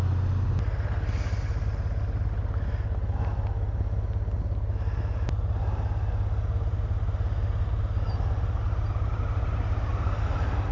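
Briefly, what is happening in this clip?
Honda Gold Wing motorcycle engine running steadily under way, with a low, even rumble of engine, wind and road noise.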